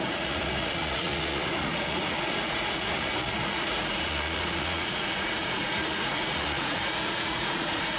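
Electric blender running steadily, blending a coconut smoothie with ice.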